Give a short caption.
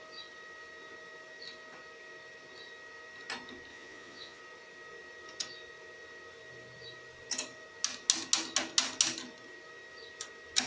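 Sharp metallic clicks and taps from handling a stick-welding electrode holder against steel window-regulator parts on a steel bench.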